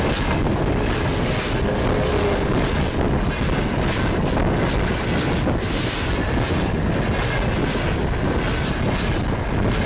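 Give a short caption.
Railway wagons rolling directly over a microphone lying between the rails: a loud, continuous rush of wheel and wind noise, broken by rapid clacks as the wheelsets pass overhead.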